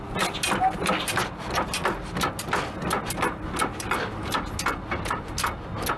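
Kennel dogs barking excitedly: a rapid, uneven string of short, sharp barks, several a second, overlapping one another.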